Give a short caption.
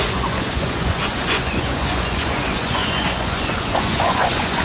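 A Tibetan Mastiff and a German Shorthaired Pointer wrestling in play. Faint, scattered short dog noises.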